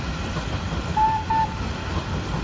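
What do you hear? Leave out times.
Long coal train of empty steel hopper wagons rolling past close by: a steady rumble of wheels on the rails.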